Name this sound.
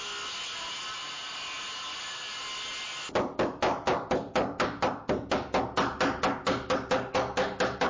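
circular saw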